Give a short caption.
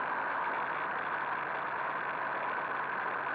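Two-stroke moped engine running at a steady pitch while riding along a gravel road.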